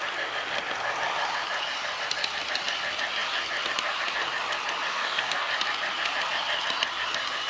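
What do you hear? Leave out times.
Miniature garden-railway train running along its track, heard from on board: a steady running noise with a fast, even ticking.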